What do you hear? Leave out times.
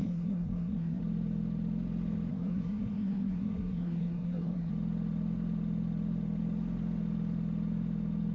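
2005 Yamaha YZF-R1's inline-four with straight-pipe exhaust idling steadily, loud.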